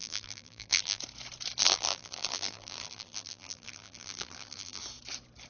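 A silver foil trading-card pack from a 2010 Topps Platinum Football box being torn open and crinkled by hand, with the sharpest crackles about a second and one and a half seconds in.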